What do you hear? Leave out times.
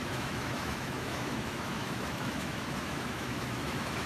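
Steady rushing and bubbling of water churned by a swimming pool's whirlpool jets, with children splashing in the water.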